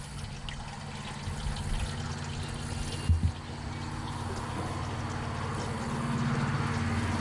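Water pouring from a pump spout into a wooden trough, a steady splashing rush that grows louder toward the end, over a steady low hum. One brief thump about three seconds in.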